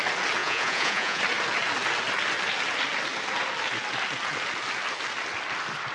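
Audience applauding at the end of a talk, the clapping fading away toward the end.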